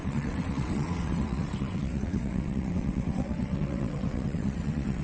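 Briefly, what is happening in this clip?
Motorcycle engines idling.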